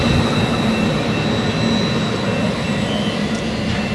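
MetroLink light rail train pulling away from the station, its running noise a steady low rumble that slowly fades as it moves off.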